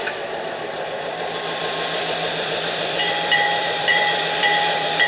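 Ex-Chessie EMD Geep diesel locomotive's engine running steadily. About halfway in, its bell starts ringing, about two strokes a second.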